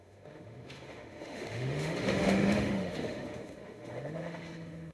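Pickup truck speeding past on a dirt trail, its engine revving with a rising note that peaks about two and a half seconds in, followed by a second climb in engine pitch before the sound cuts off abruptly near the end.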